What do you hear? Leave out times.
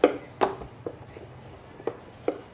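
Wooden rolling pin rolling out dough on a rolling board, knocking against the board in a handful of sharp, irregular knocks.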